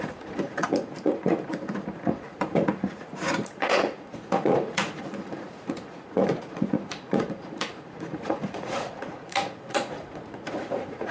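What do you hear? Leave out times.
Irregular clicks, taps and knocks of hands working on an HP DV3000 laptop's plastic case and motherboard, freeing the board and lifting it out of the bottom case.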